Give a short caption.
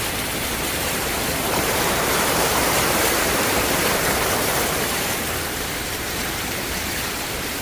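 Steady rushing noise of moving water, with low rumbling buffets on the microphone.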